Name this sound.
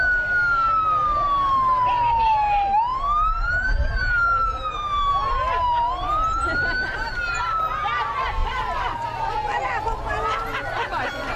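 siren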